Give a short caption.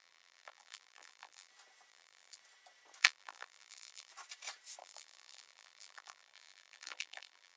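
A mini milling machine being cleaned by hand: a rag rubbed and wiped over its metal table.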